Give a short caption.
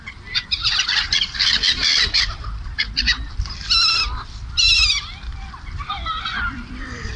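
A flock of gulls calling.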